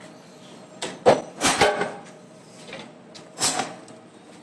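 Metal tool chest and scan-tool cable being handled: a cluster of sharp clanks and knocks about a second in, and another loud clank later on, like a drawer and metal connectors knocking together.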